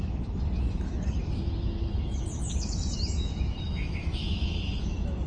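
Birds chirping, with a quick run of short falling chirps around the middle, over a steady low background rumble.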